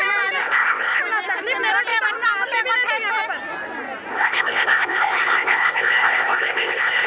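Speech only: people talking over one another, with crowd chatter behind.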